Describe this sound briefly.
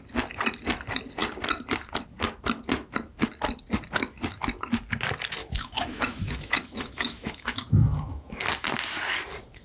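Close-miked biting and chewing of a chocolate-coated ice cream bar on a stick: the hard chocolate coating crunches and crackles in rapid, irregular clicks.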